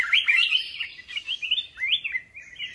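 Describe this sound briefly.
Bulbul singing: bursts of quick, chirpy warbled phrases repeated again and again, with short pauses between runs.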